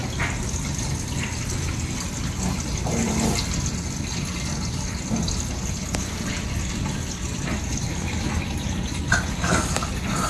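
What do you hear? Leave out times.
Aquarium water trickling and dripping faintly in a sump filter system, over a steady low hum, with a few small drips or splashes scattered through it.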